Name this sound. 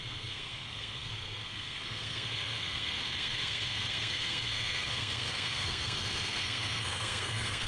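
wind noise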